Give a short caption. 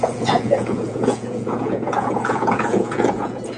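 Metal ladle scraping and clinking against an aluminium frying pan as a cream sauce is stirred over a gas burner, over a steady low kitchen hum.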